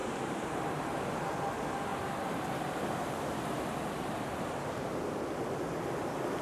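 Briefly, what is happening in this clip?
Severe storm wind with driving rain.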